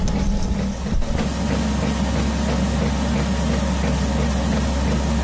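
2 kW Chinese diesel heater running steadily just after start-up, a low steady hum with faint regular ticks that fit its fuel pump pulsing. A short knock about a second in.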